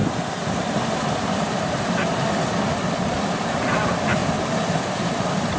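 Wildebeest herd crossing a river: a steady din of churning, splashing water from the mass of animals, with a few scattered honking grunts from the wildebeest.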